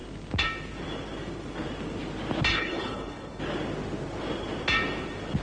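Metal struck three times, about two seconds apart, each strike ringing briefly with a bell-like tone. A steady low hum from an old 1930s film soundtrack runs underneath.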